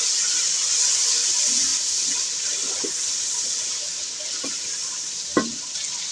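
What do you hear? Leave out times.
Beef and onions sizzling and frying in oil and juices in a cooking pot.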